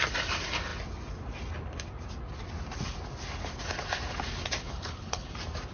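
Paper sticker sheets rustling as they are leafed through and handled, with a few short sharp clicks of the sheets.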